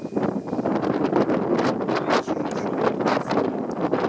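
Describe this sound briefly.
Wind buffeting the microphone: an uneven rushing noise that keeps rising and falling in gusts.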